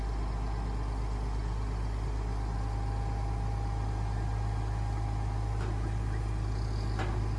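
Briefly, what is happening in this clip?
Heavy engine machinery running steadily as a crane holds a slung boat.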